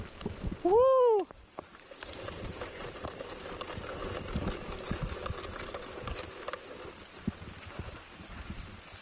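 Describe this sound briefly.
Mountain bike riding down a wet dirt trail: a steady hiss of tyres on wet ground with frequent knocks and clatter from the bike over the bumps.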